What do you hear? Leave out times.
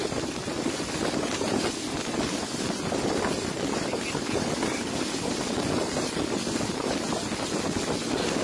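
Speedboat running at speed across open sea: a steady rush of engine and water against the hull and spray, with wind buffeting the microphone.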